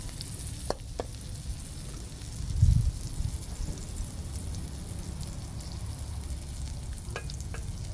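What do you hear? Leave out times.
Egg omelette sizzling steadily in a stainless steel pan. A metal spatula scrapes and taps against the pan as the omelette is turned.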